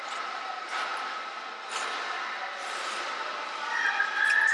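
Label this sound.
bench scraper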